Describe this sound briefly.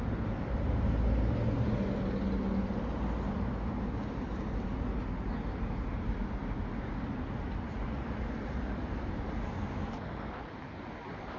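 City street ambience: steady traffic noise with the voices of passers-by.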